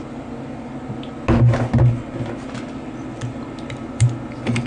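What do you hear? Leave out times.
Hands handling a strip of organza ribbon.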